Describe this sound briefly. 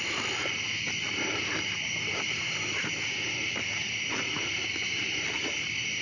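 Steady chorus of crickets trilling, with scattered soft footsteps on the stone steps as they are climbed.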